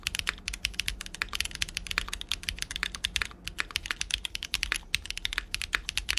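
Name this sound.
mechanical keyboard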